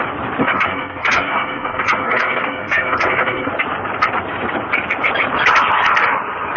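Truck under way, heard from inside its cab: a steady running rumble with frequent sharp rattles and knocks, several a second, from the cab jolting along a rough road.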